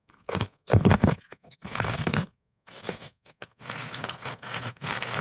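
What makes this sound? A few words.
rustling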